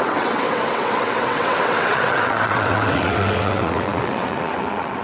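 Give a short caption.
InterCity 125 High Speed Train running past at speed.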